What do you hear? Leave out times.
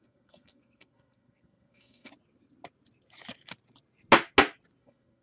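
Trading card and clear plastic sleeve being handled.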